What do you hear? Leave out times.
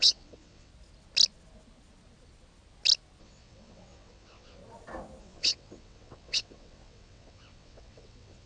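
House martins at a mud nest: eight short, sharp, dry high sounds at irregular intervals.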